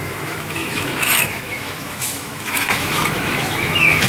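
Slicker brush raking through a puppy's coat: a few short, faint scratchy strokes about one and a half seconds in, near three seconds and near the end, over a low steady hum.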